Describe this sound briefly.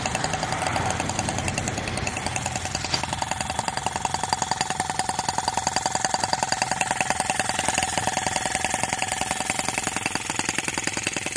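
Microcosm M16 four-stroke gas model engine in a T16 scale model tractor, running at a steady, rapid beat as the tractor drives along.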